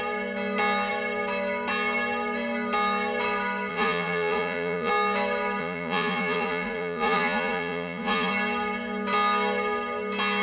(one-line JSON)
{"title": "Huldange, Luxemburg - Huldange, church, bells", "date": "2012-08-04 20:00:00", "description": "An der Hauptstraße nahe der Kirche. Der Klang der Abendglocken um 20:00 Uhr begleitet vom Straßenverkehr vorbeifahrender Fahrzeuge. Wenn man aufmerkam hinhört, bemerkt man das an- und auschwingen der Glocke im Glockenturm.\nAt the main street nearby the church. The sound of the church bells at 8 p.m.accompanied by the traffic sound of cars passing by. If you listen careful you can hear the swinging of the bell in the bell tower.", "latitude": "50.16", "longitude": "6.01", "altitude": "522", "timezone": "Europe/Luxembourg"}